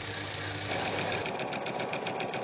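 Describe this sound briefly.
Sewing machine running steadily at a fast, even stitch.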